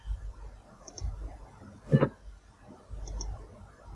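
Computer mouse clicking: a faint double-click about a second in and another near the end, with a louder single click or knock about halfway.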